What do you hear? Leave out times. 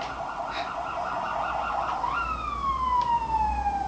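A siren sounding in the background, with a low rumble underneath. It first warbles.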